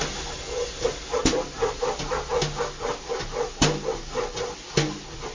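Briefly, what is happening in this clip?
Graphite crayon hatching on A1 paper.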